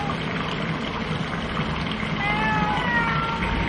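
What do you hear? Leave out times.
A cat meowing again and again.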